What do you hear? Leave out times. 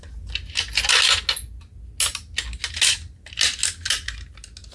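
Plastic clicks and rattles of an Edwards fire alarm pull station being handled and opened to reset it after a pull. The clicks come in four or five short clusters.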